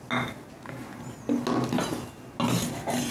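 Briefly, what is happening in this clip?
Kitchen knife slicing garlic on a thick wooden chopping block.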